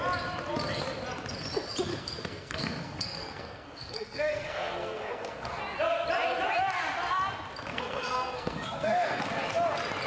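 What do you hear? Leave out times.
Sounds of a basketball game in a gymnasium: a ball bouncing on the hardwood court and sneakers squeaking, with players and spectators calling out, all echoing in the large hall.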